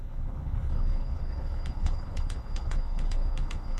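Sharp clicks of a Minn Kota i-Pilot Micro remote's buttons being pressed, about a dozen in the second half, while the remote is paired with the trolling motor. A faint steady high-pitched tone is heard with them, over a low rumble.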